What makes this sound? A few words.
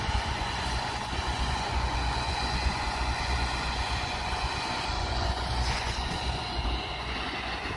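train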